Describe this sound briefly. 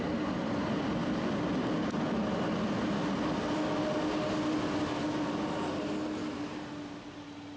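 A pair of WAG-7 electric locomotives running light, growing steadily louder as they approach and pass, with a steady low hum over the rumble of wheels on rail.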